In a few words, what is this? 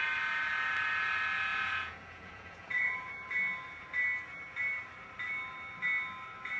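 model locomotive sound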